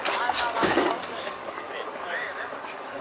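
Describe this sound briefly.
Distant, indistinct voices of football players calling to one another.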